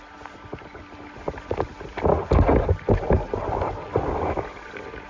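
Scuffing footsteps and the rustle and knocks of a handheld camera as someone in flip-flops climbs down over rocks and plants, with wind buffeting the microphone. A louder cluster of knocks and rumbling comes a little past the middle.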